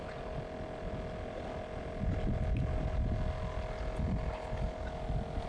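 Wind buffeting the microphone in uneven low rumbling gusts that pick up about two seconds in, over a faint steady hum, with a few light clicks.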